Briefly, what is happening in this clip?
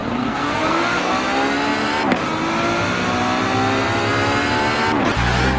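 A car engine accelerating hard through the gears.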